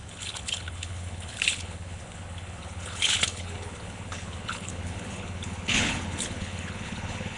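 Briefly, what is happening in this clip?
A hand squelching and splashing in shallow muddy water, with scattered short wet clicks and splashes as it digs through the mud. A steady low hum runs underneath.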